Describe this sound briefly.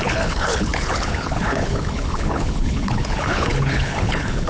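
Sea water splashing as a swimmer strokes up to a small boat and pulls herself out at its side.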